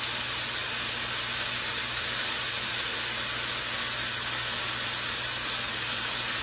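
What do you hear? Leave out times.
Pork and vegetables sizzling steadily in a hot frying pan as they are stir-fried with chopsticks, with a faint low hum underneath.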